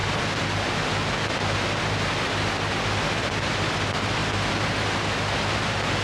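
Steady hiss with a low electrical hum and two brief clicks about halfway through: the noise floor of an old film soundtrack.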